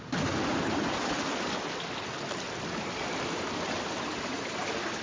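Seawater sloshing and washing around concrete wave-break blocks: a steady rushing that starts abruptly just after the start.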